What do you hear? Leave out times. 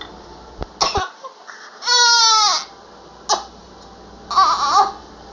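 Newborn baby crying in loud wails, each falling in pitch.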